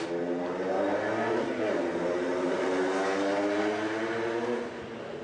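A motor vehicle engine running loudly at steady revs, with a brief dip and rise in pitch about one and a half seconds in, stopping about four and a half seconds in.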